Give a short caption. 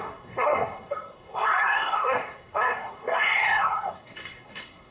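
A cat meowing several times in a row.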